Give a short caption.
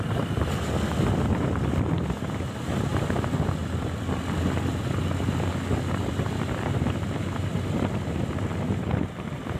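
Motorcycle running along at road speed, its engine mixed with steady wind and road noise.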